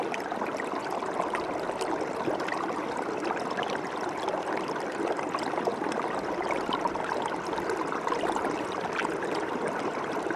everything is frozen: cracking, moaning trees in wind, little river in the valley